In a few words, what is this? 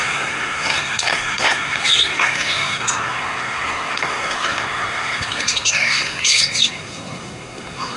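bird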